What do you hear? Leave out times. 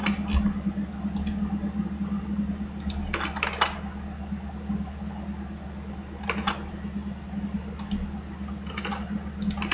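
Computer keyboard typing in sparse, irregular keystrokes and small clusters of clicks, over a steady low hum.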